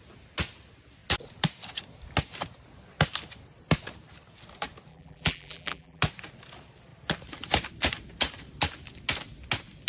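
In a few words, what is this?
chopping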